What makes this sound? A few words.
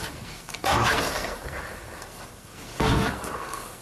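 door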